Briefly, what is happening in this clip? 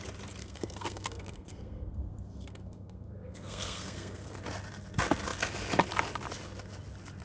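Hands crumbling a water-soaked gritty red slab.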